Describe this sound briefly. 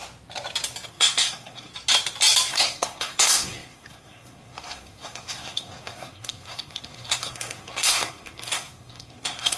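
Irregular small metal clicks and clinks of a socket on a long extension and bolts being worked against a dirt bike's metal radiator guard.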